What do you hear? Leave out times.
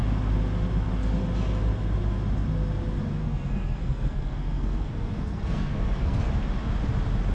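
City road traffic with a heavy vehicle's engine running close by.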